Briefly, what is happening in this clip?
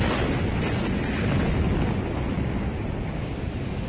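The 2020 Beirut port explosion of stored ammonium nitrate.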